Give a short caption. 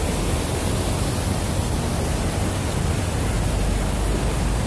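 Wind buffeting the microphone: a steady, loud rushing noise with a heavy, uneven low rumble.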